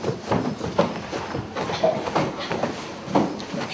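Irregular footsteps and knocks on hollow wooden floorboards, several uneven thuds a second.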